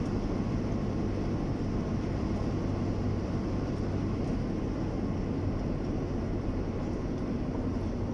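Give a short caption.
Steady engine drone and tyre/road noise of a vehicle cruising on a highway, heard from inside the cab.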